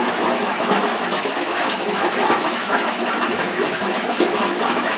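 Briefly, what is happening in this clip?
Water running steadily from a bathroom sink tap while the face is washed.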